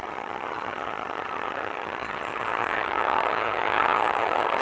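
Airbus A330 airliner on short final, its jet engines running at approach power. The steady roar grows louder about three seconds in as the aircraft nears.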